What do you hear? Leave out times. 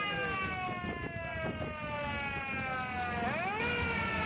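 A 1960 ambulance siren wailing.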